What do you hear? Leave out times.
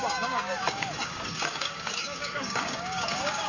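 Cyclocross spectators ringing cowbells and shouting encouragement as riders pass.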